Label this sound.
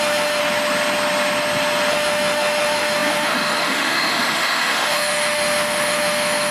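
vacuum cleaner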